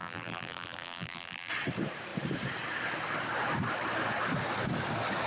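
Muddy floodwater rushing past in a steady torrent, with frequent low thumps of wind on the microphone.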